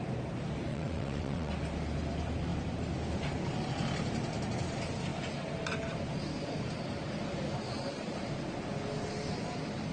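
Steady rumbling background noise of a commercial kitchen working at a flat-top griddle, with a few light clicks and knocks.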